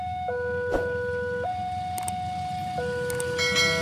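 Railway level-crossing alarm sounding its two-tone warning, a low and a higher tone taking turns about every second and a half. Near the end a diesel locomotive's horn joins in and the train's rumble builds as it approaches.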